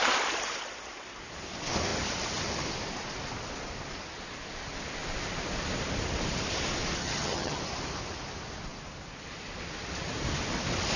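Sea surf: waves washing in and breaking on the shore, the rush swelling and easing every few seconds.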